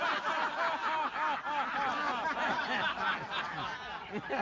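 Small group of people cheering and laughing together, many voices overlapping at once.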